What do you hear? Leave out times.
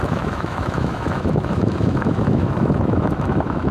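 Steady rush of wind over the microphone mixed with engine and tyre noise from a Maruti Suzuki Alto driving along a rough dirt forest track, heard from the car's side window.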